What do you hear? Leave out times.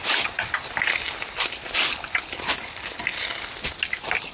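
Breaded food deep-frying in a pan of hot oil.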